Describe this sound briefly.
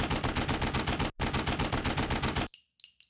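Automatic gunfire.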